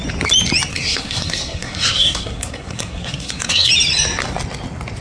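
Wild birds at a seed bucket giving several short, soft chirps, with scattered light clicks and taps among them.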